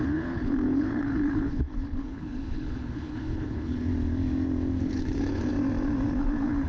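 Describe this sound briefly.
MX1-class motocross bike engine heard from on board, revving up and down as it is ridden hard round a dirt track.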